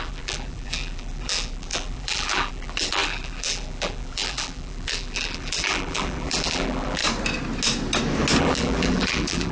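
Mechanism of a hand-cranked replica of an ancient repeating bolt-thrower clicking as it is wound to draw the bowstring back: sharp mechanical clicks, irregular, about two or three a second.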